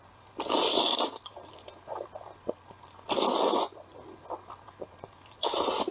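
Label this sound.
noodle slurping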